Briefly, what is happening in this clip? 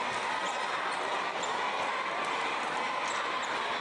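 Steady crowd din filling an indoor sports hall, with no pauses.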